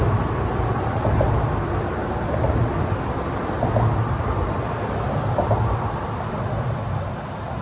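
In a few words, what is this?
insect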